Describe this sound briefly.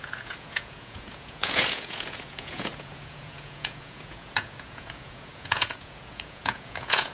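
Light clicks and clatters of a partly disassembled Canon PowerShot SX130's plastic body and small tools being handled, over a faint low hum.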